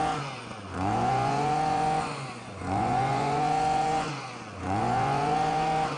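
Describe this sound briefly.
Maruyama BC21 21cc two-stroke brushcutter engine on a test run. It idles.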